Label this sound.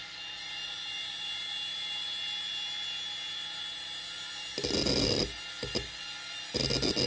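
hard drive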